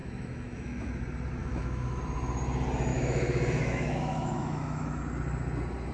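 Greater Anglia Class 755 bi-mode multiple unit pulling out under diesel power, its engines running steadily over wheel and rail noise. It grows louder to a peak about three seconds in as the train passes, then eases off.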